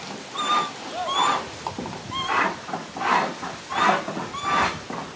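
Short high animal chirps and squeaks recurring about once a second, mixed with noisy rustling and scraping bursts.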